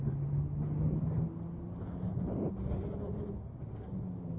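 A motor vehicle's engine running in street traffic, its pitch climbing over the first couple of seconds and falling back near the end.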